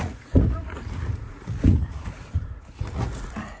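Stone blocks and plaster rubble being worked loose by hand from a blocked-up stone window opening, with several dull knocks and scrapes of stone on stone.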